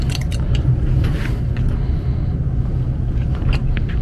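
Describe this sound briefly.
Steady low hum of a gas furnace running.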